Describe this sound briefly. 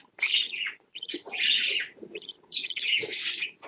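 Budgerigars chirping.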